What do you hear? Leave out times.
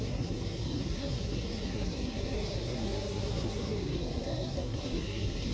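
2015 Aprilia Dorsoduro 750's V-twin engine at track speed.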